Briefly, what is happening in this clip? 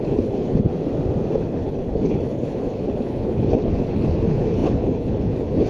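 River whitewater rapids rushing and churning around an inflatable raft, a low, steady rush with wind noise on the microphone.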